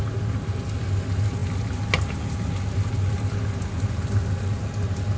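Steady low hum and hiss of a pot steaming on the stove under its glass lid, with a light click about one and a half seconds in.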